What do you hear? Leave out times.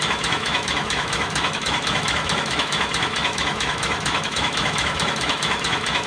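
Small electric toy motor running steadily, turning a miniature sugarcane juice machine's flywheel and rollers by a thin belt: an even, continuous whir.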